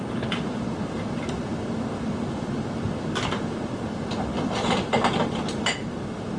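Light clicks and clatter of makeup brushes and containers being handled on a counter: a few scattered clicks, a quick cluster about four and a half seconds in, and one sharp click near the end, over a steady background hiss.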